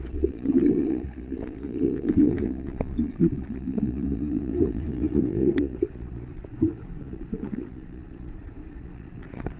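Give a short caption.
Muffled underwater water noise picked up by a camera held below the surface.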